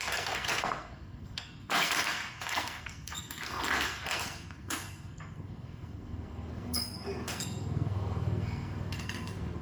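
Several bursts of rustling and handling noise, each lasting about half a second to a second, in the first five seconds, then two sharp clicks about seven seconds in.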